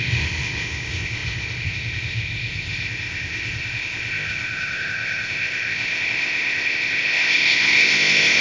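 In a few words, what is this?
snowmobile engine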